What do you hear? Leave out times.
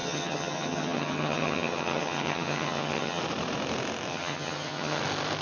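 Several racing kart engines buzzing together as the pack laps a dirt oval.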